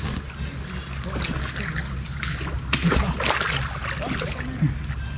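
Water splashing in a shallow river while a hooked salmon is being played: a few short splashes, the sharpest two about two and a half seconds in and a smaller one near the end, over a faint steady hiss.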